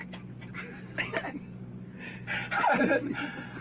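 A man's brief stifled laugh and breathing, loudest about three quarters of the way through, over a low steady hum and a few faint clicks.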